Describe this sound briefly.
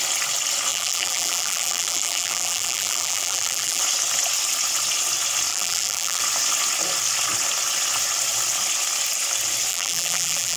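Belyashi (meat-filled dough pies) deep-frying in hot oil in an aluminium kazan on medium heat: a steady sizzling hiss.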